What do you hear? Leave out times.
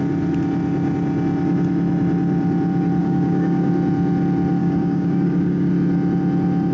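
Airliner engines running at climb power after takeoff, heard inside the passenger cabin: a loud, steady drone with several steady hums under it and a fainter higher whine that drops out and returns a few times.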